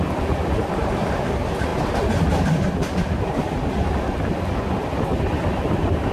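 Passenger express train running at speed, heard from on board: a steady rumble of the coaches with wheels clicking over rail joints, a few clicks about one and a half to two and a half seconds in.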